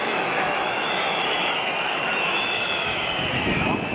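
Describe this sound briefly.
Stadium football crowd: a dense mass of supporters' voices chanting and singing without a break.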